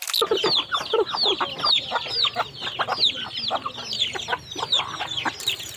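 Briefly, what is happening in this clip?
A flock of chickens: many chicks peeping in a dense, continuous stream of short high calls, over hens clucking.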